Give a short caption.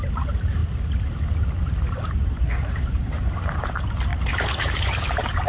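Small waves lapping gently at a gravel lake shore over a steady low rumble.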